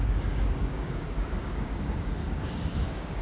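Steady low rumble and hiss of outdoor background noise, with no distinct events.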